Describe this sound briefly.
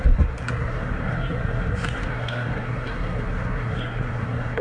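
Telephone line hiss and hum.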